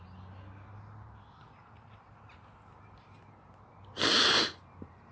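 A person with a cold sneezing once, short and loud, about three and a half seconds in, against faint background noise.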